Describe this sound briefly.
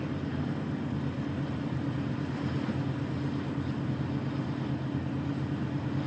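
Truck's diesel engine running steadily under way.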